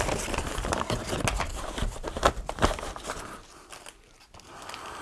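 Brown paper bag rustling and crinkling as a hand rummages inside it, with sharp crackles, dying down after about three and a half seconds.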